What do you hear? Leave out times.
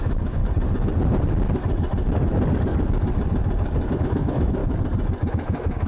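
Engine of a motorized outrigger fishing boat running steadily while under way.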